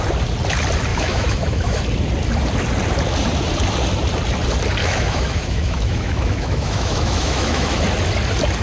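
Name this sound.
lake waves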